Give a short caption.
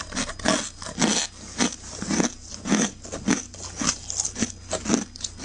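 Powdery freezer frost and refrozen ice being crunched up close.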